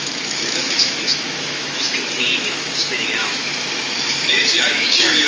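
Steady rushing background noise of a glassblowing hot shop, the furnaces and exhaust fans running, with people talking quietly in the background.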